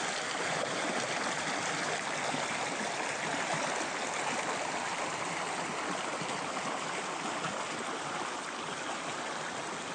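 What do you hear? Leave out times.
Small creek rushing steadily as its water spills over a rock step and churns into a pool below.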